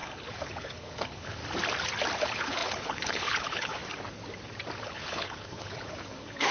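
Sea water sloshing and splashing in a narrow rock crevice as a man dives under, with many small slaps of water and a louder splash near the end.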